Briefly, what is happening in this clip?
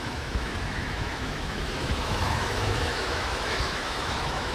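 Model train running along its track, heard from a camera riding on one of its wagons.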